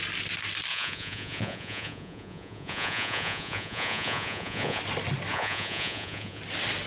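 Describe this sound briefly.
Fresh puha (sow thistle) greens handled and broken up by hand.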